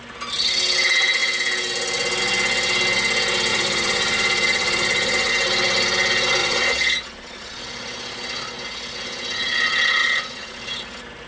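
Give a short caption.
Scroll saw cutting small blocks of hard maple, a steady buzzing saw noise.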